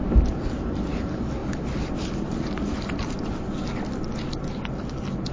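Silicone spatula stirring a thick, wet chili-soy seasoning paste in a glass bowl: a steady run of sticky scrapes and small ticks against the glass.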